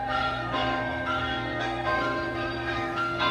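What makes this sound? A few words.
church bell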